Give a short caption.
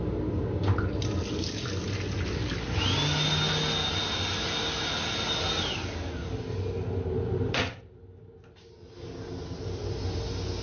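Restroom fixtures in an M7 commuter railcar over the car's steady running noise.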